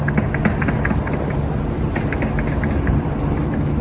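An engine running steadily: a low, even hum with faint scattered ticks over it.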